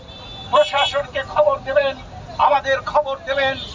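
A man speaking loudly into a handheld megaphone in short phrases, after a brief pause near the start, with steady street noise beneath.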